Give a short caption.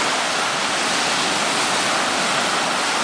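Caribbean Sea surf washing in over a rocky shore.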